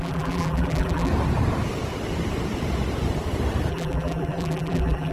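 Steady low rumble of street traffic with wind on the microphone.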